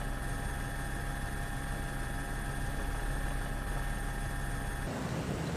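Steady hum and whine of a helicopter's engine and rotor, picked up from the aircraft filming the scene. About four and a half seconds in it cuts off abruptly and gives way to a rougher, deeper rushing noise.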